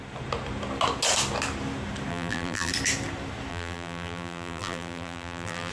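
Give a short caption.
Boiled lobster shell being cracked and pulled apart by hand. Sharp cracks and snaps come at irregular moments, with the quieter handling sounds of picking out the meat in between.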